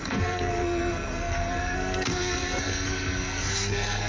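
Car power window motor running, a steady whine with a sharp click a little past two seconds in, over the low hum of the idling car.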